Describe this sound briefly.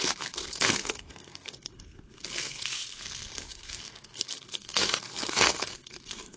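Foil trading-card pack wrappers crinkling and tearing as packs are ripped open by hand, in irregular bursts with a couple of brief lulls.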